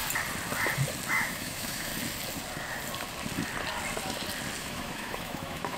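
Pitha deep-frying in medium-hot oil in a kadai: a faint, steady sizzle, with a few sharp clicks of a utensil against the pan, the clearest about five and a half seconds in.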